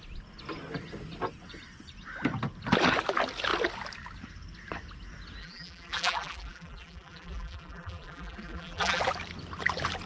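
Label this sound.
water splash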